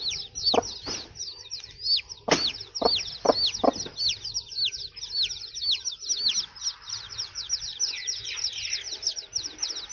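Hatching chick peeping from a pipped chicken egg: a steady run of short, high, downward-sliding peeps, several a second. A few sharp knocks come in the first four seconds.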